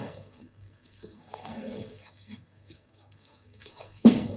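Wooden spoon stirring and scraping moist banga rice around a metal cooking pot in uneven strokes, with one sharp knock a little after four seconds in.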